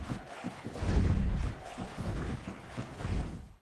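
Outro logo sting: a rushing swoosh with several deep bass hits, fading out just before the end.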